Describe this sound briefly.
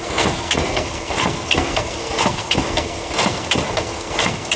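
UVA Lima vertical form-fill-seal packaging machine running as it forms doy-style stand-up bags: a dense, continuous clatter of rapid mechanical clicks and knocks over a steady hum.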